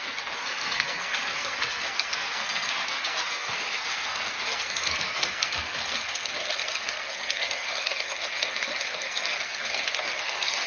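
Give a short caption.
Model railway train running on the layout track, a model BR 151 electric locomotive hauling a short freight train.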